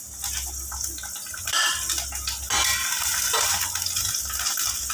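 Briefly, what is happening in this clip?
Battered eggplant slices sizzling in hot oil in a stainless steel pan.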